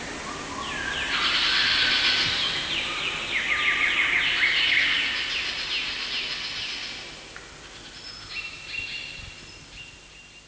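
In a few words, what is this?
twittering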